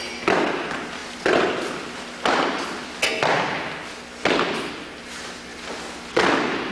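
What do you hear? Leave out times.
A squad of drill cadets' boots striking a gymnasium floor in unison while marching.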